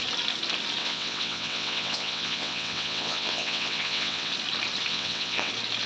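Turmeric-and-salt-marinated fish steaks frying in hot mustard oil in a pan: a steady sizzle.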